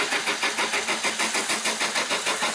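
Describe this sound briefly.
Steam locomotive working hard.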